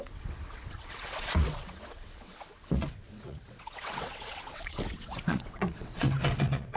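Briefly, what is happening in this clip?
Scattered knocks and thuds aboard a small fishing boat over a low rumble of wind on the microphone.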